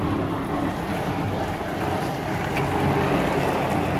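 Tractor-trailer's diesel engine running steadily inside the cab as the rig turns at low speed, a low even hum.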